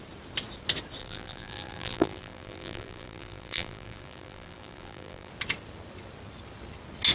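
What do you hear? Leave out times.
Scattered clicks and taps of small plastic parts being handled.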